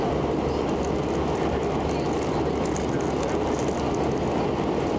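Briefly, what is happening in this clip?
Cabin noise inside a McDonnell Douglas MD-88 airliner in flight: a loud, steady rush of airflow mixed with the low hum of its rear-mounted Pratt & Whitney JT8D turbofan engines, even and unchanging throughout.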